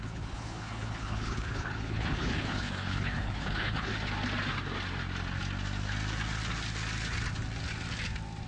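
Green Climber remote-controlled slope mower running steadily on its Kohler engine, its flail mulching head spinning, with scattered crackling of woody debris.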